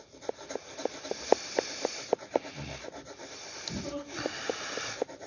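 Pencil scratching on paper in quick, short, repeated strokes, about four to five a second, as fur is hatched in, with a short break a little past the middle.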